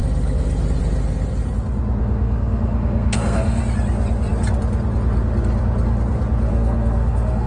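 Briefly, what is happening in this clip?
Ted Smith Aerostar 601B's Avco Lycoming six-cylinder engine running steadily with its propeller turning, heard from inside the cabin.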